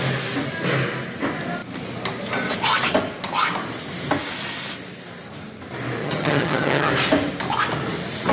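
Automatic rotary pouch-filling machine running, filling and indexing pouches of marinated chicken. Repeated hissing bursts with clacks and rattles come every second or so.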